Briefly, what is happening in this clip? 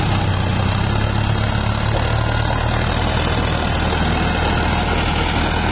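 Tractor diesel engines and an excavator running.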